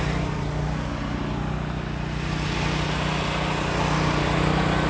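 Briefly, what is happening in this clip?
Compressed-air detail gun spraying a diluted dressing (Aquagloss 1:1) at about 45 psi.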